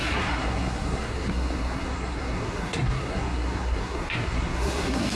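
Snooker balls clicking during play: three sharp clicks of cue tip on ball and ball striking ball, with a fainter knock about one and a half seconds in, over a steady low arena hum.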